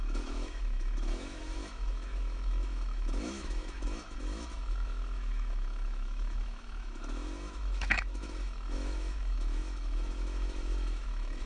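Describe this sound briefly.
Dirt bike engine revving up and down again and again while it is ridden over a rough dirt trail, with the clatter of the bike over the ground.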